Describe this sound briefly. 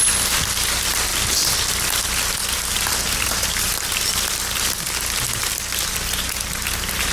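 Audience applause, many hands clapping, slowly dying down.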